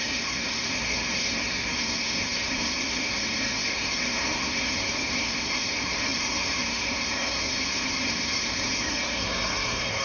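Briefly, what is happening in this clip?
DB Regio electric multiple unit standing at the platform, its onboard equipment giving a steady hum with several steady whine tones.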